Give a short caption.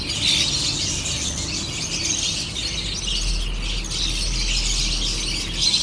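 Budgerigar chick squealing and chittering continuously as it begs while being syringe-fed.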